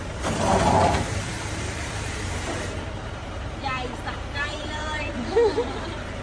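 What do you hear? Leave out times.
Steady mechanical running noise from an enclosed car-transporter truck.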